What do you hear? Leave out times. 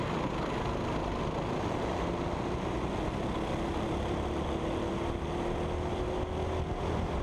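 Go-kart engine running hard under racing load, its pitch rising and falling with the throttle through the corners and climbing again on the straight later on.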